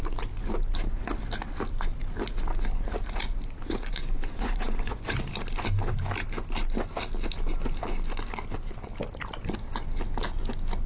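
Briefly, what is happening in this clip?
Biting and chewing a thick slab of bacon, a dense run of small mouth clicks and smacks.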